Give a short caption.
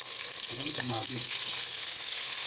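Garlic, onion and tomato sautéing in hot oil in a wok: a steady sizzle full of fine crackles, while a metal spoon stirs them.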